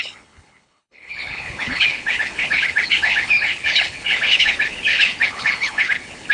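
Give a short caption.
Wild birds chirping and calling.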